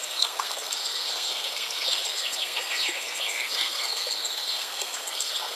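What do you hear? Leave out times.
A chorus of small birds chirping and singing over a steady hiss like running water.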